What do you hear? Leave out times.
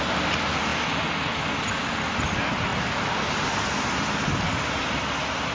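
Steady traffic and vehicle engine noise.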